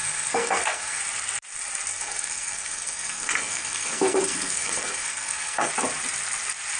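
Hot oil and masala sizzling in a kadai as fried potato and mati aloo chunks go in, with a few short scrapes and clinks of a steel spatula.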